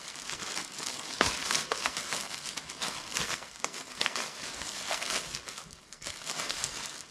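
Clear plastic bag crinkling and rustling irregularly as a belt sander is handled and worked out of it.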